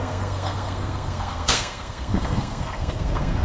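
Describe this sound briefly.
Wind rumbling on the microphone over a steady low hum in a lot of parked trucks.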